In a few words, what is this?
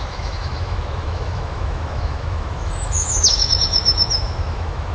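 songbird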